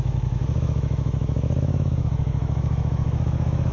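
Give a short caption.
Yamaha motorcycle engine running at a stop.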